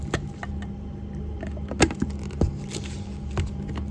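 Sharp plastic clicks and taps of a PPSU drinking cup's white lid being fitted and twisted onto the bottle, a few separate clicks with the loudest about two seconds in.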